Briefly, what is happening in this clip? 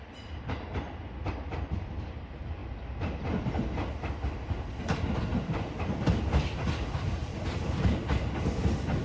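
A JR 255 series electric multiple unit approaching and running in alongside the platform.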